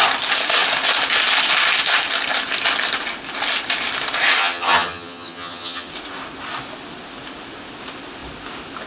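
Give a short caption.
Crackers' inner wrapper crinkling and tearing as it is pulled open.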